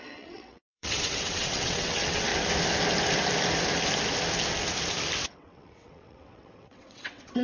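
Heavy rain pouring down in a steady downpour that lasts about four seconds, then cuts off suddenly.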